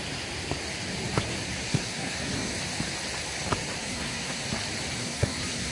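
Footsteps of a walker on grass and a stone-edged path, soft short knocks every half second to second, over a steady hiss.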